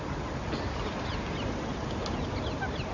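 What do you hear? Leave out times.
A flock of birds calling, many short falling chirps overlapping one another, over steady outdoor background noise.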